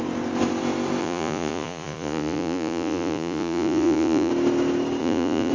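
Honda CG 125 Cargo's single-cylinder four-stroke engine running steadily under way. About two seconds in it dips briefly in level and pitch, then pulls again, with its pitch climbing a little around four seconds in.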